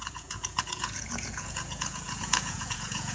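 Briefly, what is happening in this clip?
Knocks and clatter of cookware being handled.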